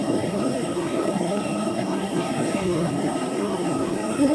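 Boeing 737-800's CFM56 turbofan engines running at low power as the airliner taxis: a steady rushing noise with a steady high whine over it.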